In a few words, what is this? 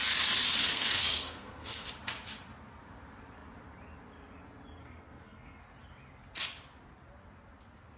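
window screen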